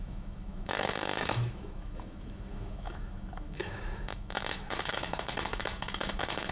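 Electric arcing at a loose copper conductor joint wetted with salt water, carrying a heavy load current of nearly 18 amps: a series arc at a loose connection. A loud crackling burst comes about a second in, then a rapid run of crackles and snaps through the last few seconds.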